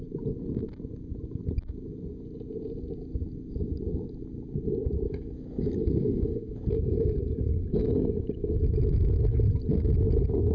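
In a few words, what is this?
underwater camera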